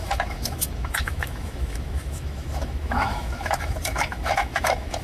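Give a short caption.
Irregular light clicks and ticks of a Torx screwdriver and screw turning in the plastic foot of a roof-rack crossbar as the screw is backed out, over a low steady rumble.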